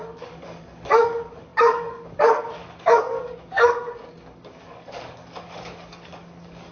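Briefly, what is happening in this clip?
Pit bulls barking in short single barks, about a dozen and a half at uneven intervals, excited in their crates at feeding time.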